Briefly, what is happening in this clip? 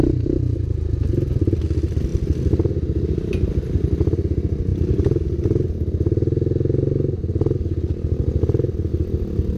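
Dirt bike engine running and revving unevenly, muffled, with frequent knocks and clatter as the bike rides over a rough, muddy trail.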